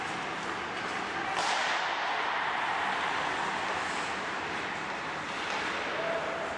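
Steady hiss of indoor ice-rink noise with one sharp crack about one and a half seconds in, a hockey stick striking a puck.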